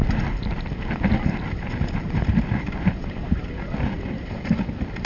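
Footsteps and gear rustling from airsoft players on the move, heard as irregular low thumps and scuffs on a body-worn camera. Two sharp clicks come close together near the end.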